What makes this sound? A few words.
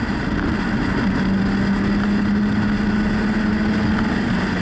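vehicle engine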